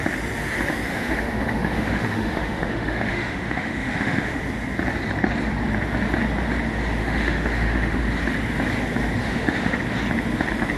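Distant fireworks display: a continuous low rumble of far-off bursts that swells midway, with faint crackling and wind noise on the microphone.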